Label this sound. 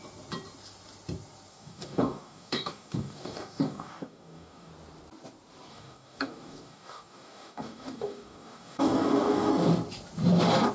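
welding arc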